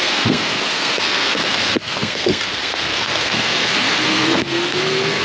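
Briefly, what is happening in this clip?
Steady rain hissing down.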